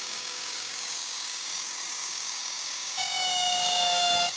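Corded electric drill in a drill stand running at full speed with a steady whine, its speed control not working. About three seconds in, a louder, slightly falling squeal lasts a little over a second as the small bit is pressed into the 1.5 mm-wall stainless steel tube, turning too fast for stainless steel.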